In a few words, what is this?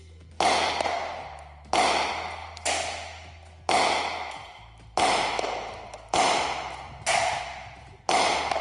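airsoft pistol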